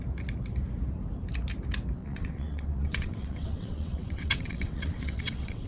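Sharp, short clicks at uneven intervals, a dozen or so, from a feather teaser wand being flicked and waved for a cat, over a low steady rumble.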